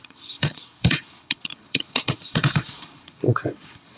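Typing on a computer keyboard: a run of irregular, sharp key clicks as a short phrase is entered into a spreadsheet cell.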